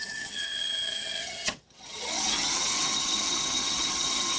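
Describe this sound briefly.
Hercus PC200 CNC lathe: a few short machine whirs.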